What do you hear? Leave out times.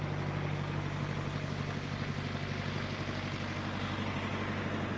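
An engine running steadily at constant speed.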